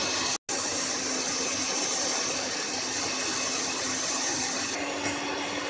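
Electric hand mixer running steadily, its twin wire beaters whipping heavy cream in a steel bowl. The sound cuts out for a moment under half a second in, and the motor hum rises slightly in pitch about four and a half seconds in.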